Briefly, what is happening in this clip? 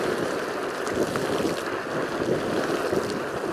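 Vixen Geyser erupting: hot water gushing and splashing in continual surges.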